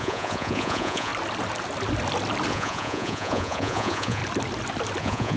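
Running water: a steady babble with many small splashes and trickles.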